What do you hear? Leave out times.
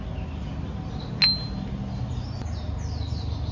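Scooter variator rollers being set one at a time into the ramps of an aluminium variator housing.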